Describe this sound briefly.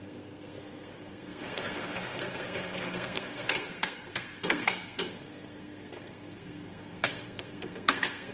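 Industrial lockstitch sewing machine run in short spurts.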